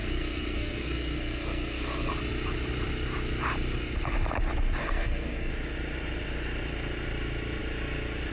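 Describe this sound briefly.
Can-Am DS quad bike's engine running steadily while riding over sand.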